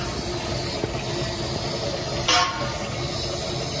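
A single sharp metallic clank with a brief ring about two and a half seconds in, over a steady background of workshop machine noise.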